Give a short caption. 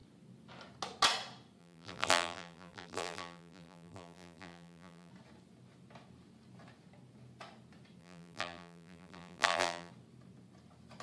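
Scissors snipping through the thin vacuum-formed ABS plastic of a Stormtrooper armor shin piece as its edge is trimmed off: short, sharp cuts at irregular intervals, some in quick runs, over a steady low hum.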